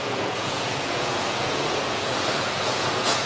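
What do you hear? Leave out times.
Pressure washer running steadily.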